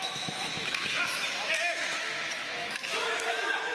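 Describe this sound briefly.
Live ball hockey play on a dry indoor rink: sticks and the ball knocking now and then, under constant overlapping shouts from players and spectators, echoing in a large arena.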